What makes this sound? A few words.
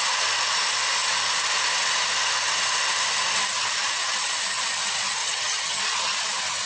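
electric drill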